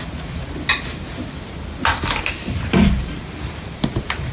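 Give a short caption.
Handling sounds at an ironing board: fabric being folded over a plastic ironing ruler and an iron pressed and slid along the fold. Scattered light clicks and taps, with a few soft thumps.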